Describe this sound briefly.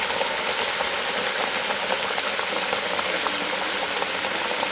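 Bhetki fish curry bubbling and sizzling in a kadai on the fire: a steady hiss with small pops as the gravy cooks down near done.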